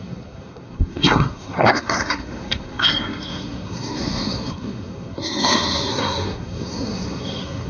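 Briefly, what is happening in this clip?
Breathing and clothing rustle on a clip-on lapel microphone, with several sharp knocks scattered through.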